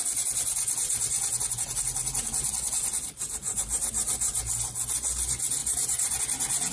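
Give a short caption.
A small brush scrubbing the wet circuit board of a graphics card in soapy water: quick, scratchy back-and-forth strokes.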